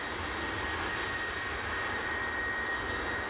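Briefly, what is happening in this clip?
Boeing 737-800 BBJ2's CFM56-7B turbofan engines running on the ground during an engine test run: a steady jet rush with a high, steady fan whine.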